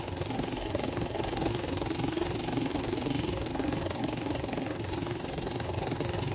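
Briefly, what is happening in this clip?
Motorboat engine running steadily, heard from on board while the boat moves along the river: a constant, even drone with no change in speed.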